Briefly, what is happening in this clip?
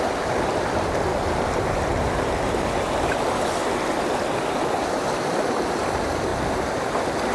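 Steady rushing of a river flowing over rocks and riffles.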